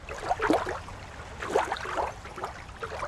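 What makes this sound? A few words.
water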